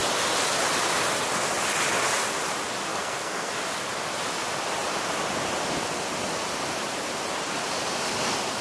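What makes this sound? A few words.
ocean waves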